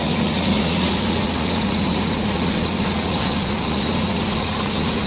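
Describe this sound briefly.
Light plane's engine and propeller droning steadily, heard from inside the cabin.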